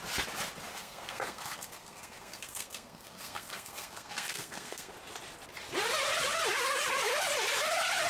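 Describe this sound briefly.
Zippers on the canvas side walls of a James Baroud Falcon 270-degree awning being worked.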